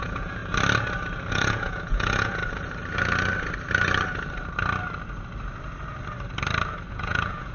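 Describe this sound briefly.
Briggs & Stratton V-twin engine of a racing lawn tractor running hard, its pitch rising and falling as it is revved through the turns, with frequent sharp knocks and clatter from the tractor bouncing over the rough grass track.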